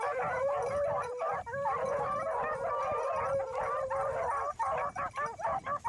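A pack of beagles baying together on a rabbit's scent, many voices overlapping in long drawn-out howls, thinning to shorter, choppier cries near the end.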